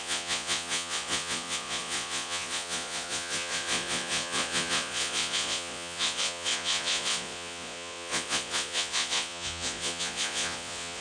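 A wide flat bristle brush dabbing oil paint onto stretched canvas: quick, faint taps about five a second, with two short pauses, stopping shortly before the end.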